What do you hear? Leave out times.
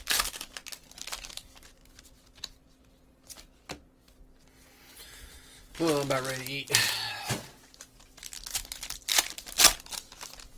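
A foil trading-card pack being torn open and its wrapper crinkled in several short bursts, with cards handled as they come out.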